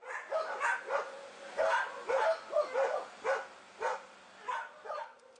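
A dog barking repeatedly, about a dozen short barks at uneven intervals over five seconds.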